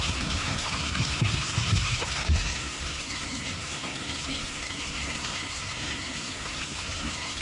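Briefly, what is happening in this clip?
Bathtub spout running, water pouring and splashing into the tub.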